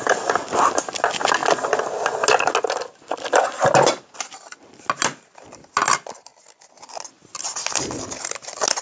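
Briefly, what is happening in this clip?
Small Sizzix hand-cranked die-cutting machine being cranked, a continuous crackling, clicking grind as the cutting plates and metal die are pressed through its rollers to cut paper.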